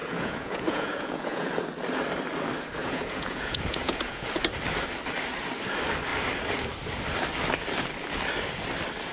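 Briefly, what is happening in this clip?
Fat bike ridden along a trail: steady rolling noise from the wide tyres, with the bike rattling over the uneven ground throughout.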